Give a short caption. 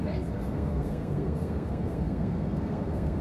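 CTA 2600-series rapid transit railcar running along the track, heard from inside the car: a steady rumble of wheels and traction motors.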